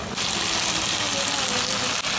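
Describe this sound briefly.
Food sizzling in a hot frying pan as it is stir-fried, with a steady low hum underneath.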